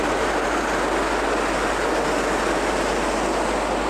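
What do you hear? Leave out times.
Sea waves washing steadily against shore rocks.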